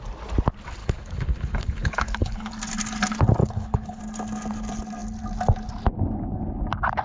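Plastic bucket of live crayfish being handled: scattered sharp clicks and knocks of shells and claws against the plastic, over some water noise.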